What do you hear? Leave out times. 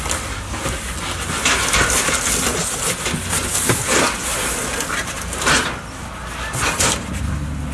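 Cardboard boxes being handled and slid out of a car's cargo area.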